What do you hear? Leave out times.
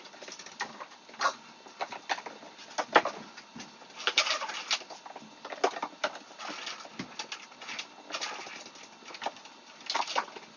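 Long-handled broom and plastic dustpan sweeping a wooden floor while kittens play on them: irregular brushing and scattered light taps and knocks, with the patter of small paws.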